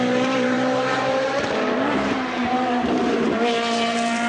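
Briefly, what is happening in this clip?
Race car engine accelerating hard on track. Its pitch climbs steadily and drops sharply at each upshift, several times.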